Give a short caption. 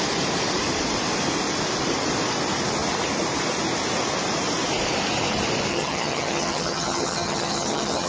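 Torrent of muddy flash-flood water rushing steadily, a dense roar with no break.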